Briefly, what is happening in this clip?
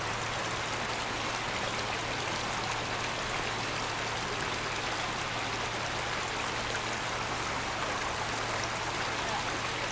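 Muddy runoff water rushing steadily down a rocky trail, with a steady low engine hum underneath.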